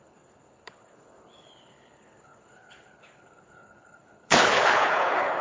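A single blast from a Stoeger M3500 12-gauge semi-automatic shotgun firing a 3-inch buckshot load, about four seconds in, trailing off over a second or so. Before it there is only quiet outdoor background with one faint click.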